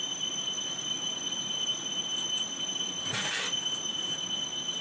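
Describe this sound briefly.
A steady high-pitched whine, with a few light clicks and taps of metal plates on a wooden table as food is eaten by hand.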